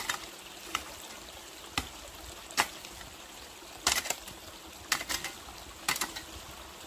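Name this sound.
knocks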